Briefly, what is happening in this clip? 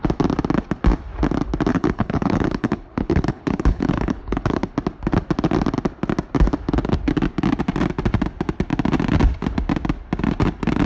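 Aerial fireworks display.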